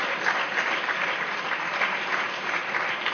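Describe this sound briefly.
Applause from a large group of people in a parliamentary chamber, many hands clapping steadily.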